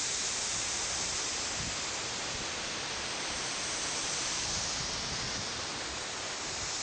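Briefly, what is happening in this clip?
Cautley Spout waterfall: water falling down a rocky gully, a steady rushing hiss of water.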